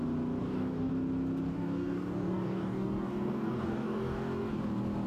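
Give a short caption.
Pro Truck race truck's engine heard from inside the cab while it runs laps. The pitch climbs steadily.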